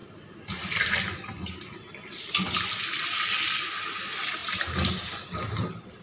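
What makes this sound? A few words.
running water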